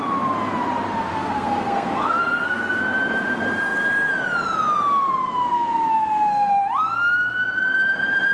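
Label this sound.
fire engine siren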